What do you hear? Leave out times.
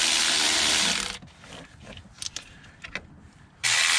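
Light clicks and knocks of metal parts being handled.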